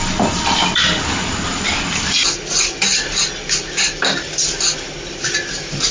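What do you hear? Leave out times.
A wire whisk stirring a thin wheat-flour batter in a plastic bowl, its wires clicking and scraping against the bowl in quick irregular strokes.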